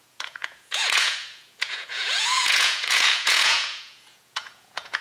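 Cordless impact driver running Allen head screws down into a jet pump's cone, hammering in rapid clicks in several bursts, the longest lasting about two seconds, as the screws are driven down until they bottom out.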